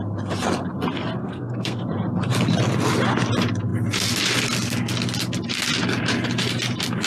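Clear plastic cover film on a diamond painting canvas crinkling and crackling as it is lifted and smoothed down by hand. It is faint, with scattered crackles that get busier about four seconds in.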